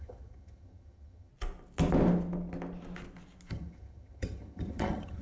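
A hand-held hole punch pressed through a folded double layer of cardboard: a small click about one and a half seconds in, then a loud crunching pop as it breaks through, followed by softer crunching of cardboard being handled near the end.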